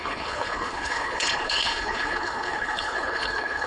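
Metal chopsticks clinking lightly against ceramic plates several times, a quick cluster about one and a half seconds in and two more near the end, over steady restaurant room noise.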